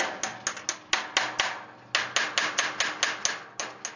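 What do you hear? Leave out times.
A cordless 20V impact wrench hammering on a bolt in short rapid bursts.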